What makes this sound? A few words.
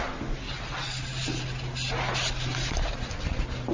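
aircraft drone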